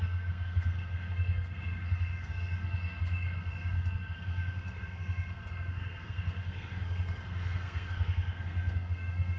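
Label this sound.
train horn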